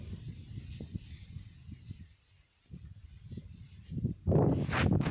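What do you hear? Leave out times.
Wind buffeting the microphone outdoors: uneven low rumbling gusts over a faint steady hiss.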